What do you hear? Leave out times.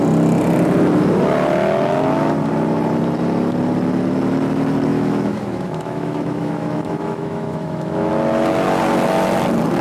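Harley-Davidson touring motorcycle V-twin running at road speed, its note rising and falling with the throttle, with wind rushing over the microphone in spells.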